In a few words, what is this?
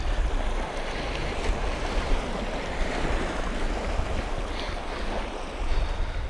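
waves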